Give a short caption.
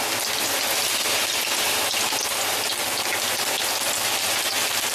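Tempura batter deep-frying in a small pan of hot oil.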